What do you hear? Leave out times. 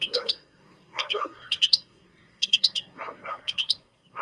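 Caged European goldfinch singing.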